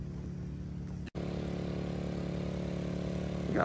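Small portable generator engine running steadily, a constant low hum, as used to power the mercury-vapour moth lights. The sound cuts out for an instant about a second in, at an edit.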